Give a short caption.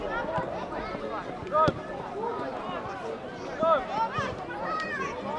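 Players and onlookers shouting and calling out across an outdoor football pitch, overlapping and indistinct, with a few short knocks here and there.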